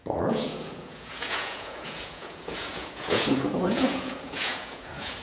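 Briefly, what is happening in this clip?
Footsteps and scuffs of someone walking on gritty concrete floors and stone stairs, irregular.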